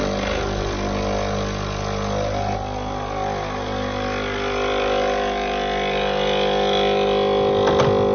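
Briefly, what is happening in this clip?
Breville (Sage) Barista Express's vibratory pump running as it pulls an espresso shot.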